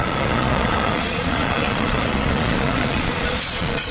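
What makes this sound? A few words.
freight train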